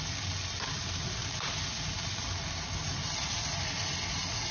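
Chopped bell pepper, onion, tomato and garlic sizzling steadily in olive oil in a stainless steel skillet as heavy cream is poured in, with two sharp clicks about a second in and a second later.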